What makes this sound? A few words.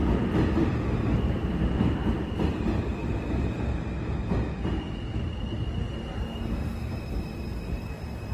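subway train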